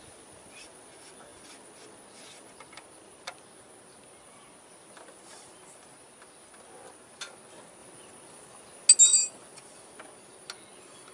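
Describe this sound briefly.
Scattered light metal clicks and taps from brake caliper parts and tools being handled on a motorcycle's front brake. A few sharp, ringing metallic chinks stand out.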